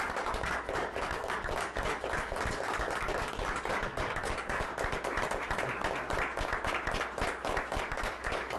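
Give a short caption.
A small audience applauding, many hands clapping in a dense, even stream.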